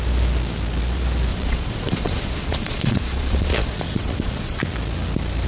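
Low steady hum with a scattered handful of faint, short clicks and taps, most of them in the second half.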